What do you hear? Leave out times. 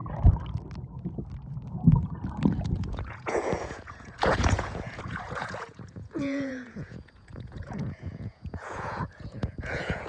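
Pool water heard from underwater just after a jump in: muffled bubbling and churning.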